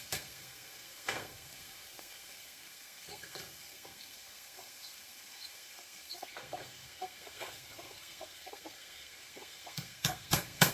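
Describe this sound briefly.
Hammer blows on bamboo in bursts: a few knocks.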